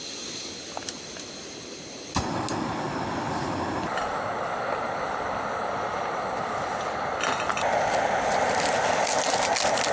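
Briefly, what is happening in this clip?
Remote-canister camping gas stove: gas hisses as the canister valve opens.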